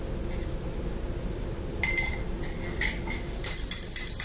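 A ceramic mug clinks and knocks against a stainless steel pan several times as coconut milk is poured out of it: once about half a second in, again at two and three seconds, and in a quick run near the end. A steady low background sound runs underneath.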